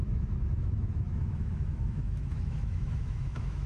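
Car driving along a road: a steady, loud low rumble of road and wind noise.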